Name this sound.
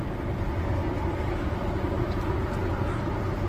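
road traffic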